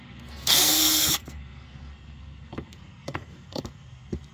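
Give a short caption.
Cordless drill-driver with a Phillips bit backing out the screws of a sheet-metal fuel pump access cover.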